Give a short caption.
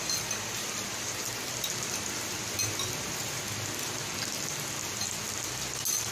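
Meat and sausages sizzling on an electric grill plate, a steady hiss, with a few sharp clicks of chopsticks and utensils against plates and the grill.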